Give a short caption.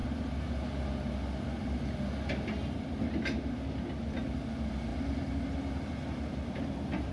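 Crawler bulldozer's diesel engine running steadily, with the tracks clanking and several sharp metal clanks scattered through.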